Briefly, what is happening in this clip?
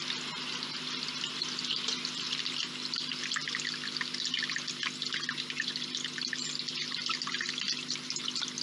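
Water from a small stone cascade trickling and dripping into a basin: a faint, steady patter of many small drips.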